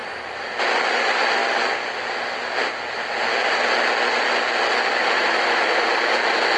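Shortwave static hiss from an Eton FR250 emergency radio's speaker while it is tuned between stations on the shortwave band. The hiss jumps louder about half a second in and swells again a little after halfway.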